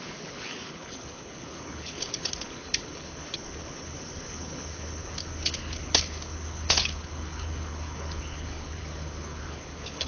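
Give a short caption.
Metal tarp poles clinking and clicking as their jointed sections are unfolded and fitted together: a scattering of sharp clinks.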